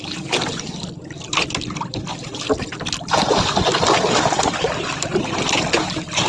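Sea water lapping against a small outrigger boat's hull, with wind on the microphone. A low steady hum runs underneath, and a few sharp knocks stand out.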